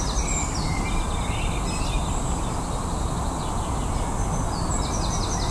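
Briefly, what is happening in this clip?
Outdoor field ambience: a steady low background rumble with birds calling on and off, and a few short runs of rapid high chirps.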